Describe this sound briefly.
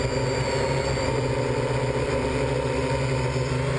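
MikroKopter L4ME multirotor's electric motors and propellers humming steadily, heard from the GoPro mounted on it.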